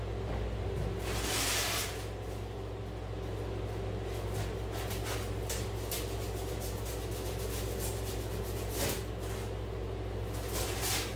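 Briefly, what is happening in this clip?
A large white wall panel being handled and fitted against the wooden studs of a box truck wall: rubbing and scraping of the panel and several light knocks, over a steady low hum.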